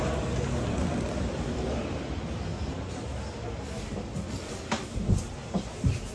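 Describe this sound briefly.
Indistinct background voices and general crowd noise of a busy indoor exhibition hall.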